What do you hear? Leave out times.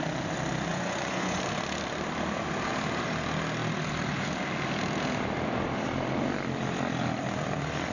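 A pack of quarter midget race cars with single-cylinder Briggs & Stratton Animal four-stroke engines racing around a small oval, a steady loud buzz of many engines.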